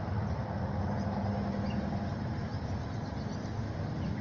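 Steady low outdoor rumble, like distant traffic, with a few faint, short high chirps scattered through it.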